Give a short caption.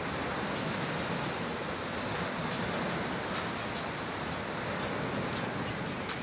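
Sea surf washing onto a sandy beach: a steady, even rush of small waves.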